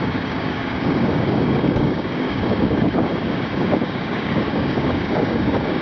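Wind buffeting the microphone of an old home-video camera: a steady rushing rumble that wavers in loudness.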